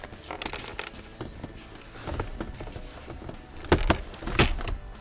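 Plastic glove compartment being fitted back into a pickup's dashboard: a run of small plastic clicks and rattles, then two louder knocks about four seconds in.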